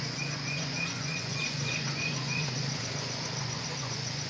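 Insects chirping steadily in a fast, even, high-pitched pulse over a low steady drone; a bird repeats a short high note about seven times in the first three seconds.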